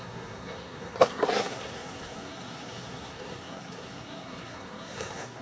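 Fresh gasoline pouring from a gas can into a lawn mower's fuel tank, a steady trickle. A brief sharper sound comes about a second in.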